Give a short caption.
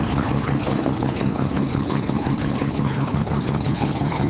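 Drag racing car's engine idling loudly and steadily, with a choppy, evenly pulsing rhythm.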